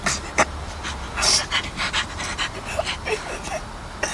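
An injured woman panting in short, uneven breaths, with faint moans.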